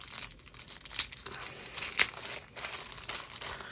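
Thin plastic wrapper crinkling as it is peeled off a coin by hand: irregular crackles, with sharper snaps about one and two seconds in.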